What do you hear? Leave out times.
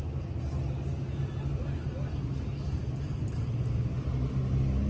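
Sports car engines idling and rolling slowly, a deep steady rumble.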